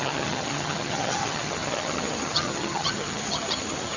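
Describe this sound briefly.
Outdoor ambience: birds calling.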